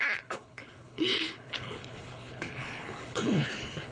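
A few short breathy puffs of a person's breath, with a couple of sharp clicks and, about three seconds in, a brief low falling voice sound.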